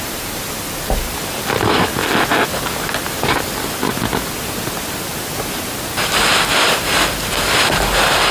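Soft rustling and crunching of clothing, gear and snow being handled, in short clusters, then denser rustling from about five and a half seconds in as cord is tied around a wooden tarp pole.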